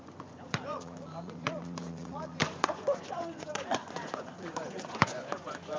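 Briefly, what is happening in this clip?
A basketball bouncing on an asphalt court, a series of irregularly spaced sharp thuds.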